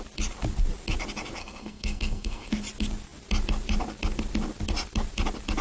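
Stylus tapping and scratching on a drawing tablet during handwriting: a faint, irregular run of quick clicks, broken by a couple of short pauses.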